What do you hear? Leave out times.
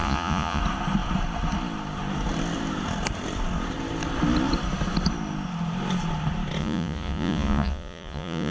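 Honda CRF 250's single-cylinder four-stroke engine under race throttle, revving up and falling back again and again.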